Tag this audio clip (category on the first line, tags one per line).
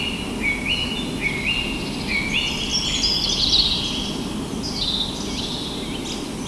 Soundscapes > Nature
Dendrophone
field-recording
phenological-recording
weather-data